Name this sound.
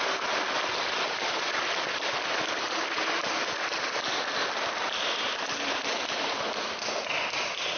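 applause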